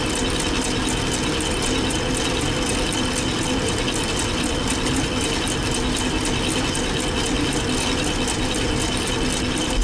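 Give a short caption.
K'nex plastic model four-cylinder engine running steadily, its plastic gears and connecting parts making a fast, even clatter over a steady hum.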